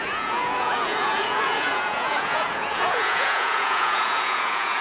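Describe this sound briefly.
Football crowd cheering and shouting, many voices yelling at once.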